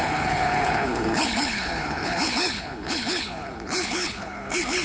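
Glow-fuel (nitro) engine of a 1/8-scale RC buggy running steadily at a high pitch, dropping back about a second in, then revved in quick throttle blips, the revs rising and falling about twice a second.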